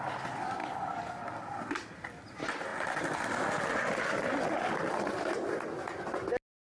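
Skateboard wheels rolling on concrete, with a few sharp clacks of the board striking the ground. The sound cuts off suddenly near the end.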